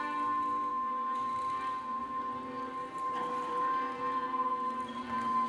military bunker improvisation, Riga Latvia
underground military bunker improsiation, Riga Latvia
27 June 2008, ~00:00